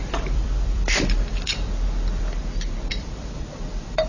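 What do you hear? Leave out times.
Light clicks and knocks of small objects being handled at a bedside, about seven of them scattered irregularly.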